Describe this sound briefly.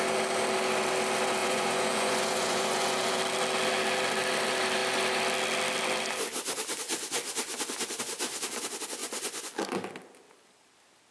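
Van de Graaff generator's motor and belt running with a steady whir.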